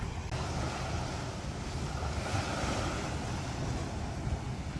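Sea surf washing onto a beach, with wind buffeting the microphone as a low rumble.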